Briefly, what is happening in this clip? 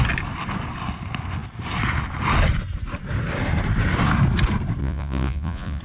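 Wind buffeting the microphone while a baitcasting rod is cast and handled from a kayak.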